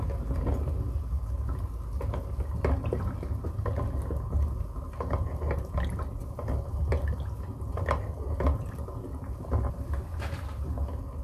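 A paint brush stirred and jabbed in a glass jar standing in a saucepan of hot water, giving irregular clicks and knocks of the brush and jar against glass and the pan over a low steady rumble. The knocking thins out near the end.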